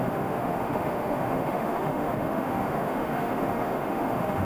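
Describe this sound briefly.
Steady noise from an Osaka Monorail train, an even rumble that stays level throughout.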